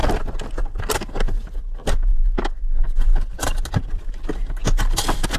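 Plastic headlight wiring connectors being unclipped and pulled apart by hand. Irregular small clicks and rattles come from the connectors and the wiring harness as they are handled.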